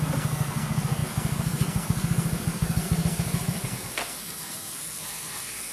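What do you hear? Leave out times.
Yamaha Mio Soul GT scooter's single-cylinder four-stroke engine, bored up to 150 cc with a Sonic piston, idling with an even pulse.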